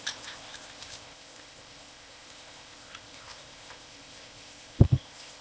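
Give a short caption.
Steady rain falling.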